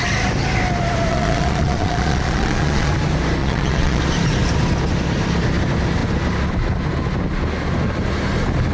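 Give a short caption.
Go-kart engine running hard, heard from the kart itself as it laps, with a few brief high-pitched squeals in the corners.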